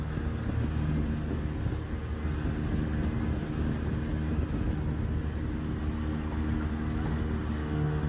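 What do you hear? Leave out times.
Speedboat engine running steadily at speed, with the rush of water along the hull.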